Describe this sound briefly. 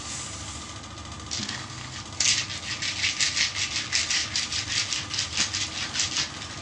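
Hands rubbing a bare foot and ankle during a traditional massage.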